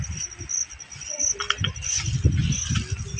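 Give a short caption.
Soil and dry grass rustled and scraped by hand into a small grave hole, with a few small clicks.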